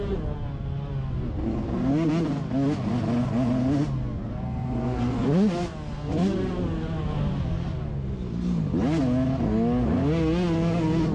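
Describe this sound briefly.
Yamaha YZ125 single-cylinder two-stroke motocross engine under hard riding, revving up and dropping off again and again as the throttle is worked and gears are shifted.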